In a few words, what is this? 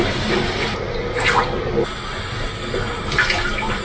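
water tap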